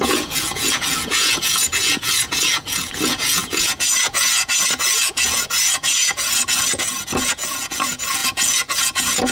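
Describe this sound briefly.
Machete blade scraping the green outer skin of a fresh bamboo pole in quick, repeated rasping strokes.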